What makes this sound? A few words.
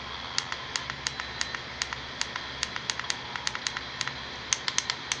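radio buttons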